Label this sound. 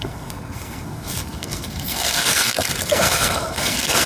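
lettuce leaves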